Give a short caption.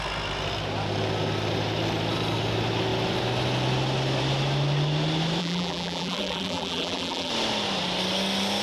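Limited pro stock pulling tractor's turbocharged diesel engine working at full load down the track.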